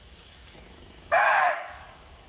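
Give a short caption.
Red muntjac barking.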